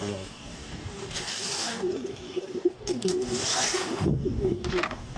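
Buchón pouter pigeons cooing repeatedly in their loft, with two brief rustling noises about one and a half and three and a half seconds in.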